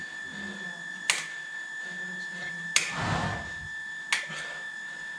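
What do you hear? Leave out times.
A hoof knife paring a horse's hoof.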